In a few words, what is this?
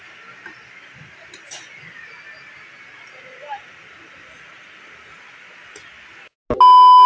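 test tone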